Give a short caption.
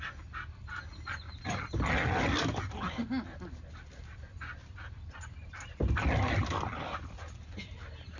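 A Belgian Malinois and a Miniature Pinscher playing: dog panting and short high whimpers.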